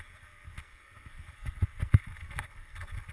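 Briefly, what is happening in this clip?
Mountain bike riding a forest dirt singletrack, heard from a GoPro on the rider: a steady rush of wind and tyre noise with frequent knocks and rattles as the bike goes over bumps.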